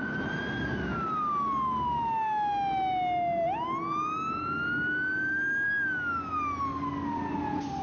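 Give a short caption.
Fire truck engines running with road traffic noise.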